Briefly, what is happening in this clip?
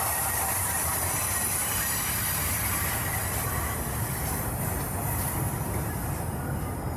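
Freight train cars rolling past close by: a steady rumble of steel wheels on rail.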